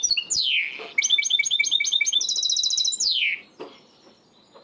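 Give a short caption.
A caged white mixto, a goldfinch–canary hybrid, singing fast high trills of rapidly repeated notes, each phrase ending in a quick falling glide.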